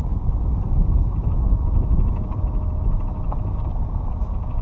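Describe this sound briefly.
A cart driving along a gravel road: a steady low rumble of the moving cart and its tyres on gravel.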